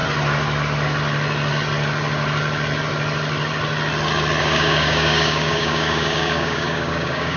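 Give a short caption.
Cummins ISX inline-six diesel of an International ProStar truck running under load.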